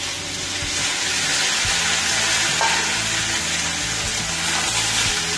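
Chopped ridge gourd and potato sizzling as they fry in hot oil in a wok, stirred with a spatula. The sizzle grows louder about half a second in as the vegetables hit the oil, then holds steady.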